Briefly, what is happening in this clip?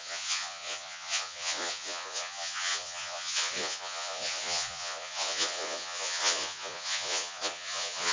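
Muddy rice-paddy water splashing and sloshing as someone wades through it step after step, with bundles of rice seedlings splashing down into the water.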